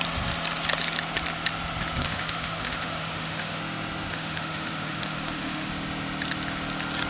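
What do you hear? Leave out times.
Toyota Highlander engine idling while burning Sea Foam through the exhaust, under a steady hiss, with scattered clicks and knocks and a few louder thumps.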